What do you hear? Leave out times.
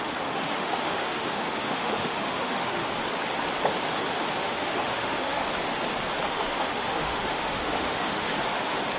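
Small creek rushing over rocks, a steady wash of whitewater, the water running faster than normal.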